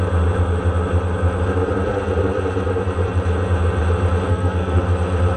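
DJI Phantom quadcopter's four motors and propellers running in a steady drone, heard close up through the camera mounted on the drone itself.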